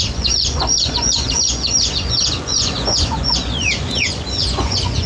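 Chicks peeping: a steady run of short, high chirps, each a quick falling note, several a second and overlapping as from many birds at once.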